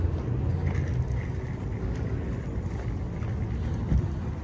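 Wind rumbling on the microphone, a low steady noise, with one dull thump about four seconds in.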